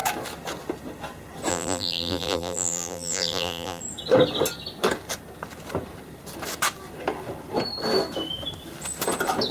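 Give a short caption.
Small birds chirping and trilling in short, repeated calls, mixed with scattered clicks and knocks as a car's front wing panel is handled and worked into place; a few of the knocks are sharp and louder than the birds.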